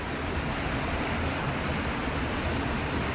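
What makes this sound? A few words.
waterfall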